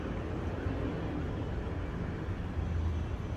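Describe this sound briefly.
Steady low rumble of city traffic, with a faint hum and a few scattered faint clicks.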